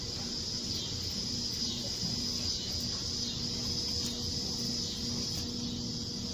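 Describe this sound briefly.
Steady chorus of insects, an even high buzz, with a faint low hum beneath it.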